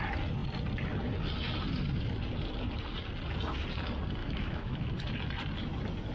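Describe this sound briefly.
Mountain bike descending a dry dirt trail: steady wind rush on the camera microphone mixed with tyre rumble over the dirt.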